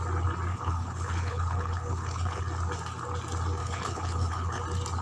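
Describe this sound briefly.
Chicken stew of chicken, tomatoes and onions simmering in a pot over a gas flame, a steady bubbling hiss.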